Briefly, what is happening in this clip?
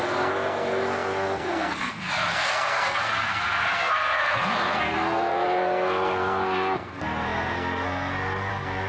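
A V8-engined BMW E46 M3 drift car revving hard through a drift, its engine pitch sweeping up and down again and again over the hiss of spinning, skidding tyres.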